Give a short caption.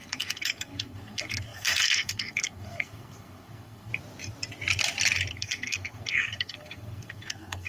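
Small toy train wagons handled in the hands: irregular clicks, light clinks and rattles as their plastic bodies and wheels are turned over.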